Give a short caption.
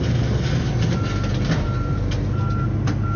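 Diesel engine of a heavy yard loader with a car grapple running under load, its revs rising and falling several times as it manoeuvres.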